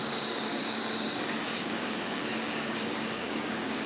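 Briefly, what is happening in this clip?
Dremel rotary tool running at high speed with a small bit, deburring an edge of a steel trigger guard: a steady high whine over a grinding hiss.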